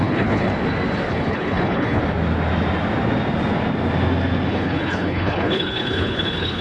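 Four-engined Boeing 747SP jet airliner passing low overhead on final approach with gear down: a loud, steady jet engine roar. A high, thin whine joins about five and a half seconds in.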